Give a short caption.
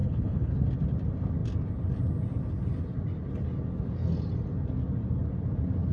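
Steady low rumble of road and engine noise heard inside a moving car's cabin.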